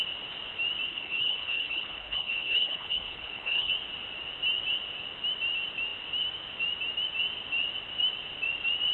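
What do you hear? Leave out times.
Night chorus of frogs: many high-pitched short calls repeating and overlapping into one steady, even chorus.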